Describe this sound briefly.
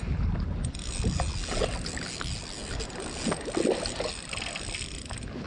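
Wind buffeting the microphone over water splashing and sloshing against the rocks as a hooked bluefish thrashes at the surface, with a couple of sharper splashes.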